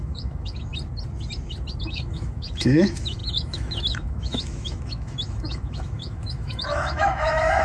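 Young chicks peeping, many short high peeps overlapping. Near the end a longer chicken call.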